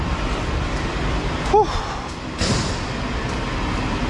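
Steady low vehicle rumble in a truck service bay, with one short squeal about two seconds in.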